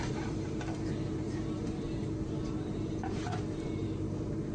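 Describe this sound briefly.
Koftas sizzling faintly in hot oil in a kadhai while a metal spatula lifts them out.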